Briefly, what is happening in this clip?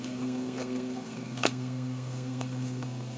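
Paper and sticky tape being handled while a cardboard tube is wrapped: scattered small clicks and taps at irregular moments, over a steady low hum.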